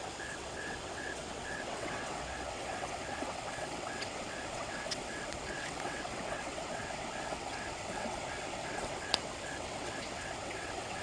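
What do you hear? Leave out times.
Steady outdoor background hiss.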